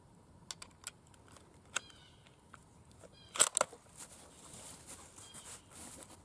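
Argentine 1891 Mauser being loaded at the bench: a few light metallic clicks as cartridges are pressed down through the clip guide into the magazine. Just under three and a half seconds in comes a sharp double clack as the bolt is run forward and locked.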